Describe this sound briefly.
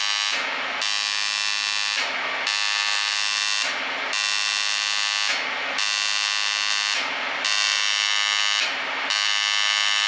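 AC TIG welding arc on aluminum, an Everlast POWERTIG 255EXT run at full amperage on its advanced pulse setting.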